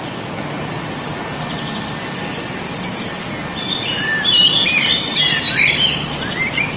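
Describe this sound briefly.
Songbird singing in a garden.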